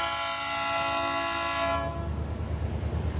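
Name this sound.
freight train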